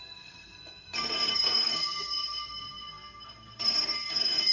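Landline telephone ringing: two rings, each about a second and a half long with a short break in the middle, like a British double ring.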